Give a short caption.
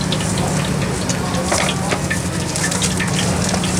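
Hot oil in a wok over a gas burner, sizzling lightly around bits of green herb.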